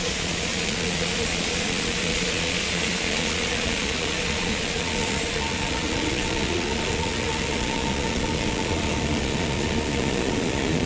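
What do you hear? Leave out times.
Steady rain with the rumble and whine of an approaching SMRT C151 train slowly building as it nears the platform.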